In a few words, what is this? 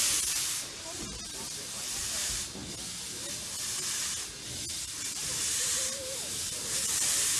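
steam locomotive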